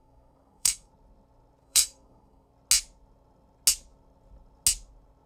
Sound effects > Objects / House appliances
TOYMisc-Blue Snowball Microphone, CU Buzzing Noisemaker Magnets, Clack, Click Nicholas Judy TDC
Buzzing noisemaker magnets clacking or clicking together.
buzzing-noisemaker-magnets, Blue-brand, together, click, clack, Blue-Snowball